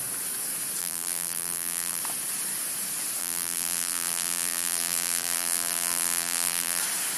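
Steady outdoor background noise: an even hiss with a constant high-pitched drone, and a couple of faint short chirps.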